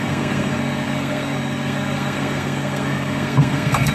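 Steady low mechanical hum. About three and a half seconds in, a few sharp wet slaps and knocks come as hands rub and turn a raw plucked chicken in a plastic bowl.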